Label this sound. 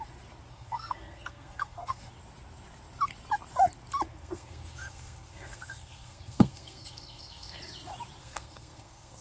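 puppy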